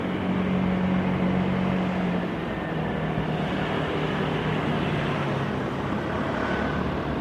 Recordings of the street at night from a 5th floor balcony. Mostly heard are a dog barking, a conversation between friends and the bell from a church.